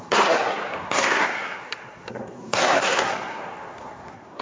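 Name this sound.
fireworks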